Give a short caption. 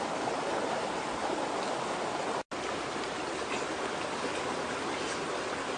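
Steady rushing of a flowing stream or river, an even wash of water noise with no other sound standing out.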